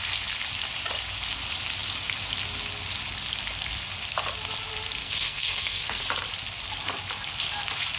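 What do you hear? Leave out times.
Pork cutlets coated in minced lemongrass sizzling as they fry in oil in a small metal pan.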